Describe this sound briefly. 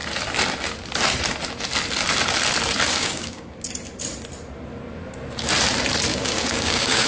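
Plastic mail bag crinkling and rustling as it is handled and opened, with the clear plastic bag around the toy inside rustling as it is pulled out.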